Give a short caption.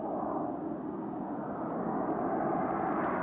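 Jet engine of a de Havilland Venom (its single Ghost turbojet) running loud, with pitch slowly gliding.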